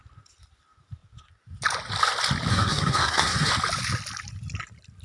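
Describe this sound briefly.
Shallow river water splashing and sloshing as a person wades knee-deep and works a stick at a staked fishing net.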